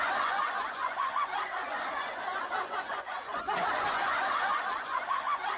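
A group of people laughing together, many voices at once. The laughter swells right at the start and again in a second loud burst about four seconds in.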